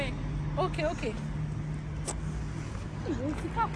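Steady road traffic noise from the street, a continuous low hum and rumble, with a few brief fragments of a woman's voice over it. There is a single sharp click a little after halfway.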